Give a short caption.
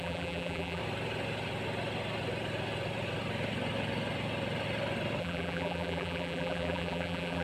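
Massey Ferguson tractor's diesel engine running steadily at constant speed, a fast even chugging.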